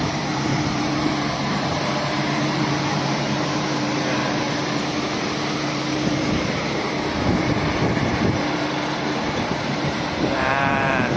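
Yanmar combine harvester's diesel engine running steadily with a constant hum as the tracked machine drives up a ramp onto a truck bed, getting a little louder about seven and a half seconds in. A short call with a bending pitch sounds about ten and a half seconds in.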